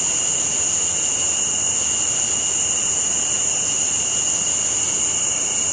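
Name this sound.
insects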